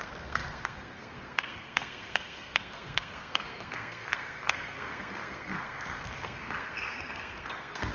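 Table tennis rally: the ball clicking sharply off bats and table in quick back-and-forth, about two to three hits a second, over the hum of a busy hall.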